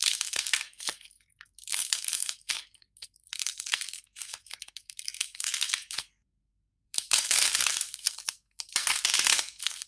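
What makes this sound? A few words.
clay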